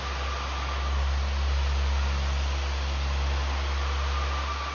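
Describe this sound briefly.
A vehicle running over a steady rushing noise.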